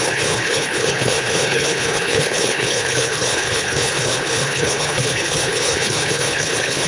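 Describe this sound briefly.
Electric hand mixer running at a steady speed, its wire beaters whipping egg whites into meringue in a stainless steel bowl.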